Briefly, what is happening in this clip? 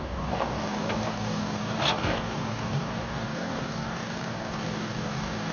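Diesel engines of a Caterpillar tracked excavator and a dump truck running steadily, the pitch shifting now and then as the excavator works.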